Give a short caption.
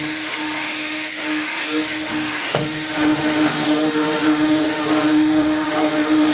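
A few faint clicks.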